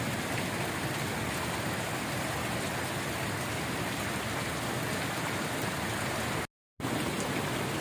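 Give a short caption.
Heavy rain falling steadily on a street and roadside water, a dense even hiss.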